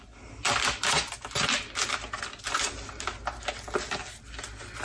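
Thin plastic food tray crackling and clicking while a kitchen knife cuts a burger patty in it: a cluster of sharp clicks in the first couple of seconds, then lighter taps and crinkles.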